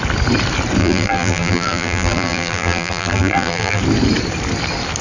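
Ladle stirring and scraping minced meat and potatoes in a clay pot, with two sharper knocks of the ladle on the pot, about a second in and again about three and a half seconds in. A faint high chirp repeats about twice a second behind it.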